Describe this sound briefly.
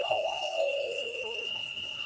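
Crickets trilling at night in one steady high note, with sheep bleating faintly in several long, wavering calls.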